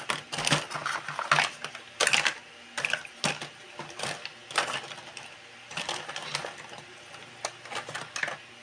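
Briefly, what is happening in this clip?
Small plastic toy dishes, cups and utensils clattering and clicking against each other and against a plastic basket as they are handled and sorted, in a string of irregular light knocks.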